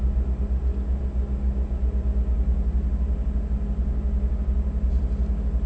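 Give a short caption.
Opel Tigra's engine idling steadily, a low even hum heard from inside the car's cabin.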